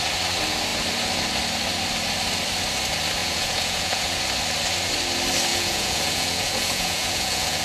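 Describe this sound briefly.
Steady sizzle and hiss of diced vegetables and tomatoes cooking in a frying pan over a gas burner.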